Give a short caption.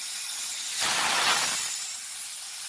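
Steam hissing from the cylinder drain cocks of a Polish-built narrow-gauge Kp4 steam locomotive as it runs slowly.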